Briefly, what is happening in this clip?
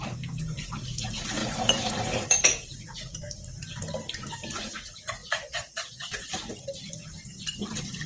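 Tap water running into a kitchen sink while glasses, a jar and ceramic mugs are rinsed by hand, with irregular clinks and knocks as the dishes are handled and set down.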